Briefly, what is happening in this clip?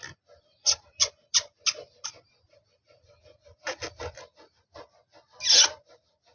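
Alexandrine parakeet making sharp clicks and scraping sounds at uneven intervals.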